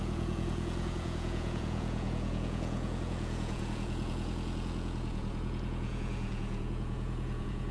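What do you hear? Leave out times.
Lancia Delta's engine idling steadily, with a few sharp clicks from the car being handled.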